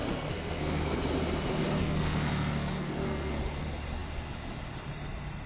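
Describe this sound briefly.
Passenger train passing close by.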